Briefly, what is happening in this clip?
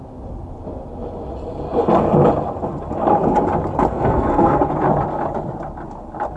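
Dashcam recording of a car crash: a steady low road rumble.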